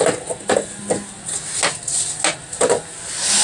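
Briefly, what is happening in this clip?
Plastic battery-compartment cover being pressed and fitted onto an electric scooter's deck.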